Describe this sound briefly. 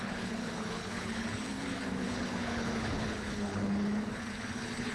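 Electric motors and propellers of a DJI F450 quadcopter buzzing close to the microphone of a camera mounted on its frame.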